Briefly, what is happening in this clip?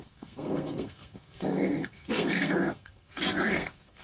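Dogs growling at play.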